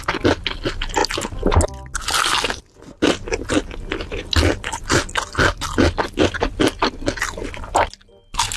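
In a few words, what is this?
eating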